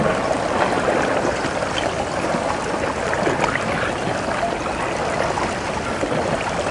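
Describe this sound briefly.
Broken ice floes and slush shifting on the water at the shore: a steady trickling, crackling hiss scattered with many small clicks and tinkles.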